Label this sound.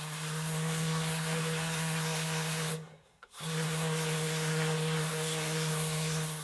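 steam whistle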